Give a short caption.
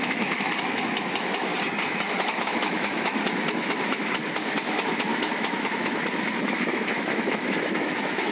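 Hydraulic rotary drum cutter on a crawler excavator grinding into a rock face, a dense, continuous rattling grind over the excavator's diesel engine running steadily under load.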